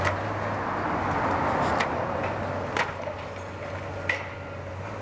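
Hydraulic excavator's engine running steadily as it tears into a building's roof structure, with crumbling debris and four sharp cracks of breaking wood and falling rubble.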